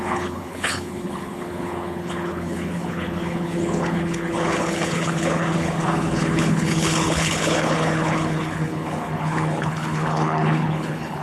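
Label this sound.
engine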